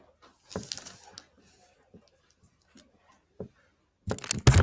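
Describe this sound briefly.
Handling noise on the recording device: a few soft taps and rustles.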